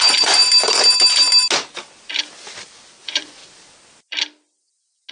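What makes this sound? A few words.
alarm clock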